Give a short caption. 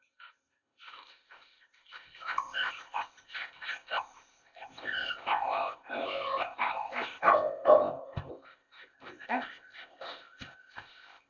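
A dog whining and yelping in short bursts.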